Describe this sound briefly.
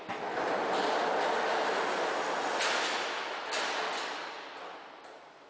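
Overhead rail-mounted shop unit being rolled away along its ceiling track.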